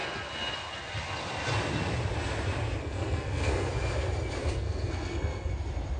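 Airbus A320 jet airliner's engines at takeoff thrust as it rolls past and lifts off. A deep rumble swells about a second in and holds, with a thin high whine that fades toward the end.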